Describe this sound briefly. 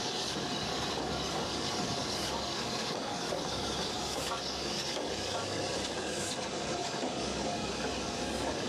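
BR Standard Class 5 steam locomotive No. 73082 'Camelot', running tender first, and its train of coaches rolling past along the platform. The sound grows louder as the train nears, with sharp clicks from the wheels as the engine goes by.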